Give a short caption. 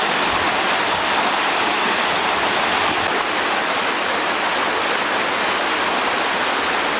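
The Bigăr waterfall's water falling: a steady, even rush that does not change.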